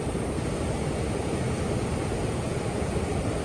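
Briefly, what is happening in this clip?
Steady rushing of river water pouring over a spillway and through the fast current, an even, low-heavy noise that does not let up.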